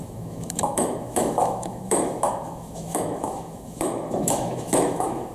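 Table tennis rally: the ball clicking off the paddles and bouncing on the table in a steady back-and-forth rhythm of about two to three clicks a second, starting about half a second in.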